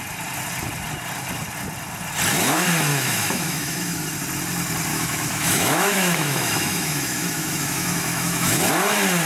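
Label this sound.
motorcycle engine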